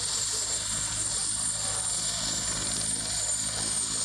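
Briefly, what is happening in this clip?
Helicopter running on the ground: a steady high-pitched turbine whine over a fast, even low beat from the rotor.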